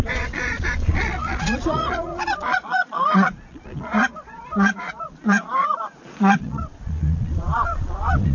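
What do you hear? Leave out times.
Geese honking over and over in a rapid chorus of short calls, with wind rumbling on the microphone.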